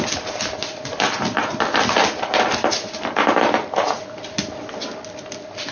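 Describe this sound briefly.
A Shiba Inu and a bull mastiff tussle over a chew toy on a hard floor: their metal chain collars jangle and clink, with scuffling and clicking claws.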